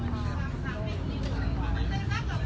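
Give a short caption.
Tour bus engine running with a steady low hum, heard from inside the cabin.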